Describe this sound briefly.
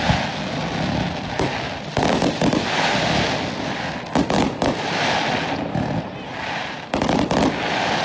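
Aerial fireworks bursting overhead.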